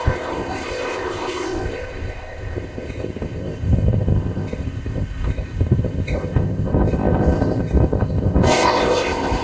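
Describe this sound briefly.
Ex-BN EMD SD40-2 diesel locomotive sounding its horn in the grade-crossing pattern, long, long, short, long, over the rumble of its 16-cylinder two-stroke engine as it approaches and passes. After the last blast the engine sound drops away and the covered hopper cars roll by with clicking wheels.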